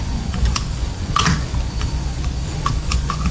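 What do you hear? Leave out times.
Scattered sharp metallic clicks and taps as a Holley carburetor's accelerator pump linkage is handled and adjusted by hand.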